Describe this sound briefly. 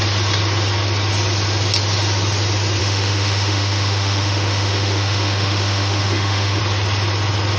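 A steady low hum with an even hiss over it, as pork belly and onions fry in a pot, and a few faint clicks of a wooden spatula against the pan.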